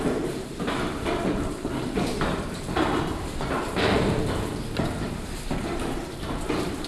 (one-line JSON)
{"title": "stolzembourg, old copper mine, exit", "date": "2011-08-09 22:45:00", "description": "Climbing up a metal ladder construction to the exit of the mine. The sound of the steps and my heavy breathing.\nStolzemburg, alte Kupfermine, Ausgang\nAufstieg an einer Metalleiter zum Ausgang der Mine. Das Geräusch der Schritte und mein heftiger Atem.\nStolzembourg, ancienne mine de cuivre, sortie\nEscalade d’une échelle en métal vers la sortie de la mine. Le bruit des pas et de ma respiration intense.\nProject - Klangraum Our - topographic field recordings, sound objects and social ambiences", "latitude": "49.97", "longitude": "6.16", "timezone": "Europe/Luxembourg"}